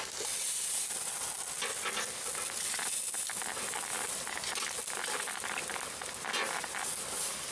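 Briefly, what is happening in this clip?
Pork back ribs sizzling on a grill over hot charcoal, the fat spitting and popping in dense, irregular crackles over a steady hiss.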